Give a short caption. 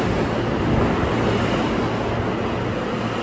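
R160B subway train pulling into an underground station.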